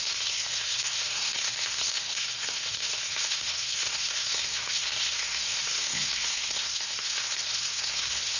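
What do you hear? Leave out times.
Diced red onion dropped into hot olive oil and garlic in a nonstick skillet, starting a loud, steady sizzle as it fries.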